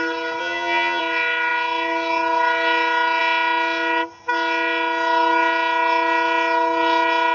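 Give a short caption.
Diesel locomotive's multi-tone horn sounding in long, steady blasts.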